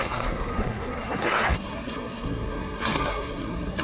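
Shallow rock-pool seawater sloshing and splashing in a few soft swishes, over a steady hiss.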